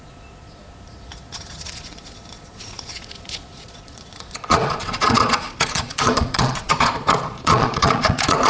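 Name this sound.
chisel scraping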